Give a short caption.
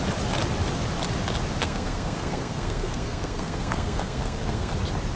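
Rabbits chewing on cabbage wedges: many short, irregular crunching clicks over a steady background hiss.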